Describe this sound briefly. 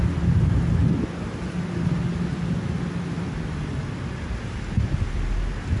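Heavy rain falling steadily on trees and foliage.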